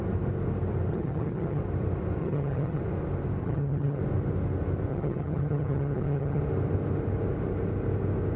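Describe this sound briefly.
Motor scooter engine running steadily on the move, a low hum with a higher drone at an even pitch, over road and wind noise.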